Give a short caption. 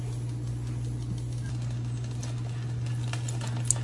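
Sugar being poured onto hot mashed strawberries in a cooking pot, a faint soft pattering, over a steady low hum.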